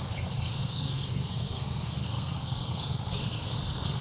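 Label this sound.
rooster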